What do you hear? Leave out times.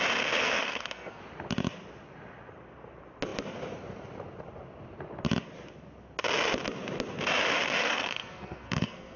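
Mandarin Fireworks Dragon & Phoenix 500 g consumer cake firing its shots in quick succession: sharp reports and bursts.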